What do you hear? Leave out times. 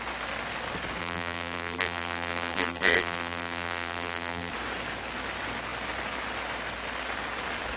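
Steady rain falling.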